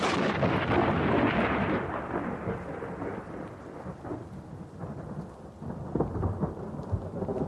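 Thunder: a sudden loud crack that fades over a couple of seconds into a long, uneven rolling rumble.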